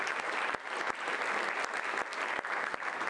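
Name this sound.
applause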